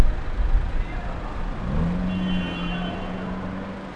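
Lamborghini Urus twin-turbo V8 running as the SUV pulls slowly away in traffic. The exhaust is low and loudest in the first second, then its note rises about halfway through and holds steady.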